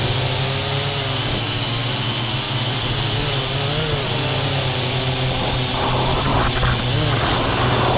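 Syma X8C quadcopter's four brushed motors and propellers buzzing steadily, heard up close through a camera mounted on the drone. The pitch wavers up and down with the throttle, and the sound grows louder and rougher from about six seconds in.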